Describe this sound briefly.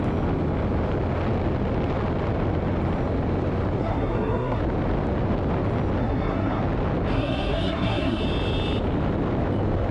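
Motorcycle riding along, its engine's steady low hum under heavy wind buffeting on the action camera's microphone.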